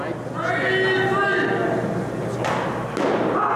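Men's voices, one of them holding a long drawn-out call in the first half. Two short, sharp knocks about half a second apart come near the end.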